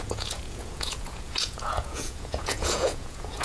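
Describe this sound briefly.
A person eating rice and curry by hand, close to the microphone: steady chewing with many short, sharp crunches and mouth clicks scattered throughout.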